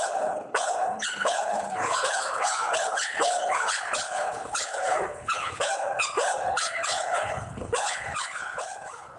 Sound effects > Animals
Dogs - Various Dogs Barking in Shelter, Various Perspectives
Those are different dogs at my local animal shelter barking, whose barking was recorded with an LG Stylus 2022 and those may include pit bulls, bulldogs, and mutts.